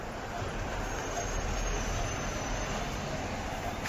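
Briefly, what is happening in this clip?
Steady city background noise: an even wash of sound with a low rumble underneath and no distinct events.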